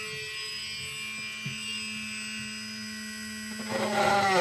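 Homemade drill built from a brushless outrunner motor, running with a steady high-pitched whine. Near the end it gets louder and its pitch sags as the bit bores into the wooden plank, then it stops abruptly.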